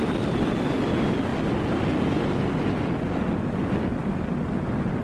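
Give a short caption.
Dacia Logan driving on an unpaved road, heard from inside the car: steady, loud engine, tyre and wind noise.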